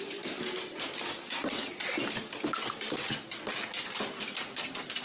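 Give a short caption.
A dog moving about on a hardwood floor: irregular light clicks and taps of its claws, with a few faint whimpers.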